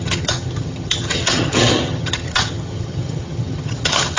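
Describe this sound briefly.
Large plastic 2x2 puzzle cube being turned by hand: its layers click sharply and irregularly as they snap into place.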